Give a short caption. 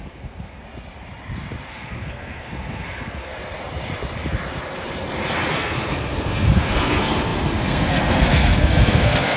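Turbofan engines of an Embraer E-Jet airliner on final approach with its landing gear down.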